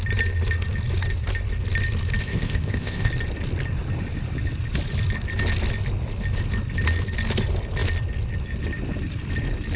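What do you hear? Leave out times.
Mountain bike descending a dirt singletrack: a constant low rumble of wind buffeting the action camera's microphone, mixed with tyre noise on dirt and frequent rattling clicks from the bike over bumps.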